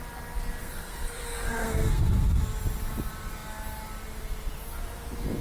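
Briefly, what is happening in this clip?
A foam RC P-40 Warhawk model's motor and propeller hum steadily overhead in flight, the pitch drifting slightly up and down.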